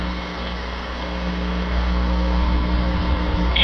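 Steady low electrical mains hum with a faint hiss from the recording chain, getting slightly louder near the end.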